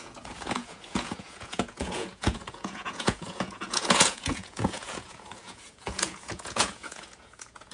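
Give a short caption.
Plastic shrink-wrap being torn and crinkled off a sealed cardboard trading-card box, with scattered clicks and taps of the box being handled and opened.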